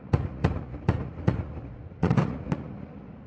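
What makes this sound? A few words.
fireworks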